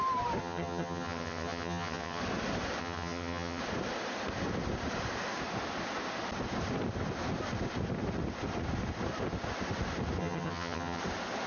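Surf breaking and washing up the beach, with wind buffeting the microphone.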